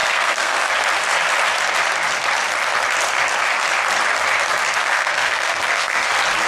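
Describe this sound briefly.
Audience applauding after a speech: a long, steady round of clapping from many hands, louder than the talk before it.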